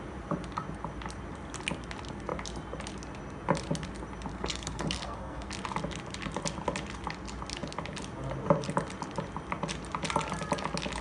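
A flat wooden stick stirring a thick, wet slime mixture in a ceramic bowl: irregular sticky clicks and squelches, with a couple of sharper knocks about 3 and 8 seconds in.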